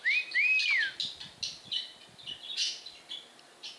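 Two clear whistles near the start, each rising and falling, followed by a budgerigar's soft, scattered chirps and chatter.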